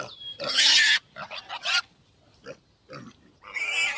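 Pigs grunting and squealing: a string of short calls, with a loud high squeal about half a second in and a longer one about three and a half seconds in.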